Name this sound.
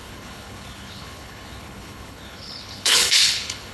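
air rifle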